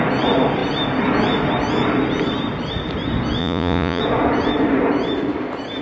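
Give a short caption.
Double-deck electric passenger train running across a rail bridge: a steady, dense rumble of wheels on track that starts suddenly just after a brief silence.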